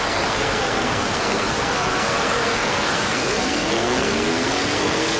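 Air-raid siren winding up about three and a half seconds in, its pitch rising, over a loud steady hiss of static.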